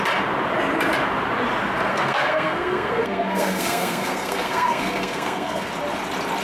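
Two sharp knocks of plates being handled in a plastic dish rack, then, from about halfway, water poured from a plastic jug into a metal cooking pot, a steady splashing.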